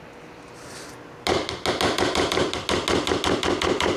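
A spoon knocking rapidly against the side of a bowl as hot cereal and peanut butter are stirred, about six clicks a second, starting about one and a half seconds in.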